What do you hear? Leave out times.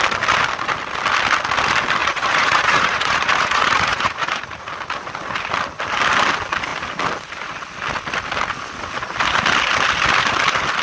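Wind rushing over the microphone of a moving motorcycle, with the motorcycle's engine and road noise underneath.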